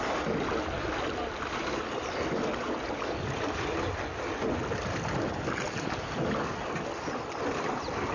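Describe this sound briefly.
A small river boat being rowed.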